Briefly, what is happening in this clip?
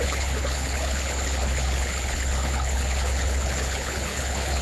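Flowing stream water: a steady, even rush, with a few faint clicks.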